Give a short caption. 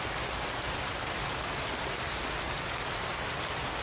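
Steady, even rain falling, with now and then a sharper single drop tick.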